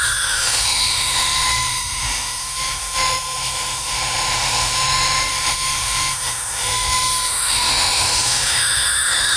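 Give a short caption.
Makita cordless electric chainsaw running with a steady high whine.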